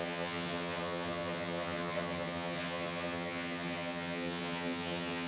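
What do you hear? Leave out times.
Plastic film and woven bag washing line machinery running: a loud, steady mechanical din with a constant hum and a high whine.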